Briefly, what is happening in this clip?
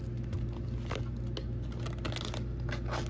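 Plastic shrink-wrap crinkling and tearing as it is pulled off a cardboard booster box, with scattered crackles and light cardboard taps as the box is opened and the packs handled, over a steady low hum.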